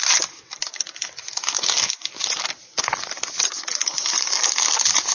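Crinkling and rustling of a shiny printed plastic blind-bag packet being handled and opened, in irregular crackles with a brief pause a little over two and a half seconds in.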